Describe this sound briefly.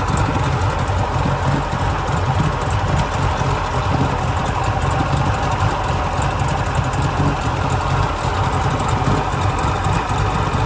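A 40 hp three-cylinder Mercury outboard engine idling steadily on its newly installed fuel pump, during its first run after the pump replacement.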